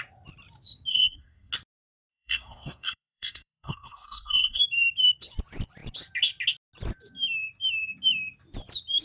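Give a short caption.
Male hill blue flycatcher (tledekan gunung, sulingan) singing vigorously. Phrase after phrase of fast, high, fluttering whistles are mixed with sharp clicks.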